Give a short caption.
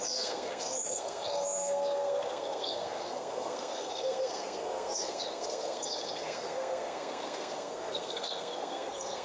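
Wild birds calling outdoors over a steady low background hiss.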